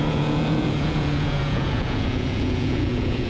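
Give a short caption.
Sport motorcycle's engine under way, rising in pitch as it accelerates.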